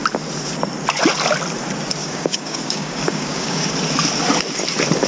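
Water sloshing and dripping as a landing net holding a small carp is lifted out of the river, with scattered sharp drops and small splashes.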